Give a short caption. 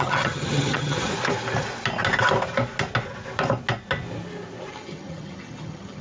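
A few light knocks.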